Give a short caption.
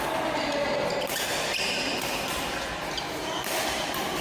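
Badminton rally.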